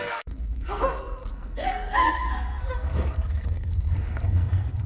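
A voice making a few short wordless sounds, over a steady low rumble.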